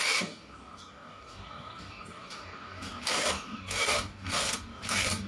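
Cordless impact wrench fired in short bursts on the engine bracket bolts: one burst near the start, then four quick ones in a row about three seconds in.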